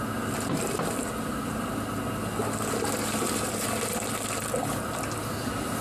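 Water sloshing in a steel drum of scalding water as a chicken carcass is dunked and lifted out, with two sharp knocks about a second in over a steady low hum.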